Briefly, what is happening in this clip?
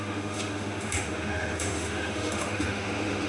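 Eating sounds: wet chewing with a few sharp clicks of a metal fork against a plate, over a steady low hum.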